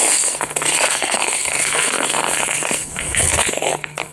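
Packed snow crunching and scraping, with dense crackles and a hiss, and one louder bump about three and a half seconds in; it falls quiet just before the end.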